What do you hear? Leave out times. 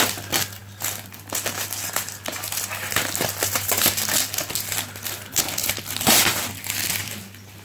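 Crinkling and rustling of Panini foil card packets and the cardboard multipack backing being handled and pulled apart, with a few sharper crackles and tearing sounds as packets come off the glued card.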